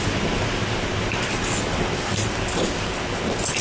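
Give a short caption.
Eating crunchy french fries: scattered crisp crunches and small crackles of chewing and of hands rummaging through the pile of fries.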